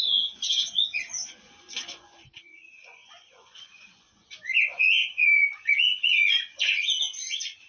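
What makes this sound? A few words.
blackbird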